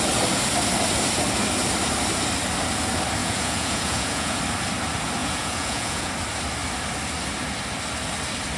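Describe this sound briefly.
LMS Royal Scot 46115 Scots Guardsman, a three-cylinder 4-6-0 steam locomotive, running through with its train of coaches.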